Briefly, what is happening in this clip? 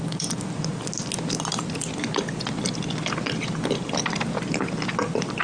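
Mouth sounds of biting and chewing soft, stretchy nama habutae mochi.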